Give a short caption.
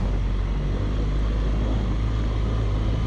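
Adventure motorcycle engine running steadily under way on a rocky gravel track.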